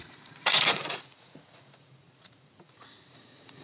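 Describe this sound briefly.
A brass padlock and steel lock picks being handled: faint ticks of picking.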